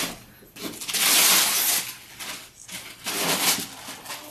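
Gift wrapping paper being torn and crumpled in several rustling bursts. The longest and loudest comes about a second in and lasts nearly a second.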